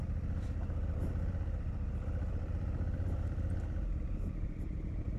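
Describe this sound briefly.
Honda Africa Twin's parallel-twin engine running steadily at low speed while riding a dirt trail, with some rattling.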